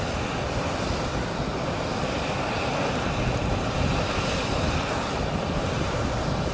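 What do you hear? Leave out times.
Jet aircraft engines running on the apron: a steady, even noise with a faint high whine.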